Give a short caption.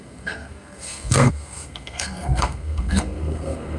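Small screwdriver scraping and clicking against the metal shuttle hook and race of a sewing machine while picking out packed thread lint.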